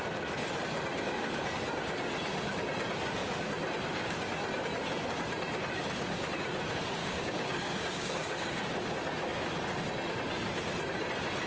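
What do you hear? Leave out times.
Coal hopper cars of a long freight train rolling past at close range: a loud, steady sound of steel wheels running on the rails, with faint ringing tones above it.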